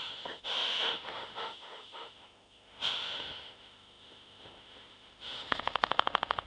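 Dogs sniffing and snuffling close to the microphone in short bursts. About a second before the end comes a fast run of sharp crackles, around ten a second.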